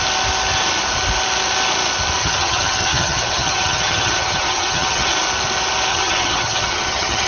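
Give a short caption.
Biax electric power scraper running steadily, its reciprocating blade cutting a crosshatch scrape pattern into the metal slide ways of a lathe compound.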